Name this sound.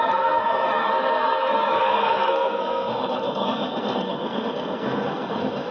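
model train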